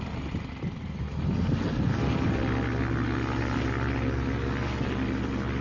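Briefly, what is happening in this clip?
Paramotor engine and propeller running at take-off power, with wind noise on the microphone.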